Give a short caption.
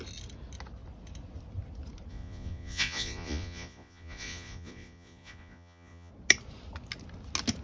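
Scattered clicks, scrapes and rustles of flexible plastic electrical conduit being handled, fed into a wall junction box and cut with hand cutters, over a low steady rumble.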